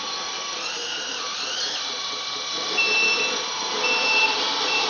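LESU 1/16 R100E RC mining dump truck driving, its sound module playing a simulated engine over the electric drive's whine, with a rise in pitch about a second in. Short high beeps repeat several times in the second half.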